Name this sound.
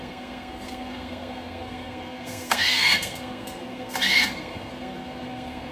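exhaust pipe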